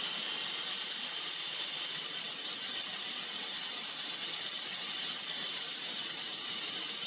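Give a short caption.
Air hissing out of a Toyota C-HR's rear tyre through the valve stem as a finger holds the valve core down, deflating the tyre.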